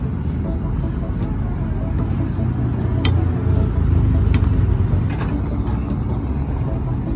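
Steady low rumble of street noise, with a few short metallic clinks of a ladle against a wok or pot about halfway through.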